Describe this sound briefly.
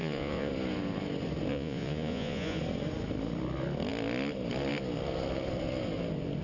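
Motocross dirt bike engine heard from on board, loud and revving up and down over and over as the rider accelerates, shifts and backs off around the track.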